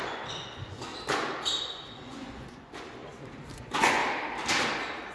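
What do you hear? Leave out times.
A squash rally.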